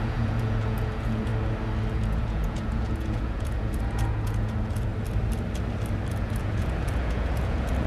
Ackerstraße, Mitte, Berlin, Deutschland - Ackerstraße, Berlin - at night, sticky tape flapping in the wind
Ackerstraße, Berlin - at night, sticky tape flapping in the wind. [I used an MD recorder with binaural microphones Soundman OKM II AVPOP A3]
Berlin, Germany, 13 January 2006